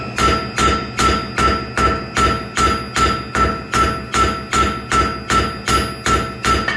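Hand hammer striking red-hot steel on an anvil in an even rhythm, about two and a half blows a second, each blow ringing briefly: drawing out the wings of a forged dragonfly.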